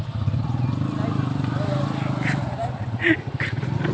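Motorcycle engine running steadily as the bike is worked through deep mud, with a few short voices calling out over it in the second half.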